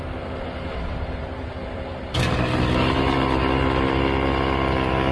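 Bobcat skid-steer loader's engine running steadily at one pitch while its snow blower attachment throws snow. The sound jumps suddenly louder about two and a half seconds in.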